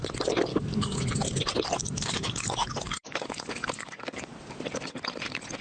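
Close-miked chewing and crunching of candy: dense, crackly eating sounds that break off briefly about three seconds in.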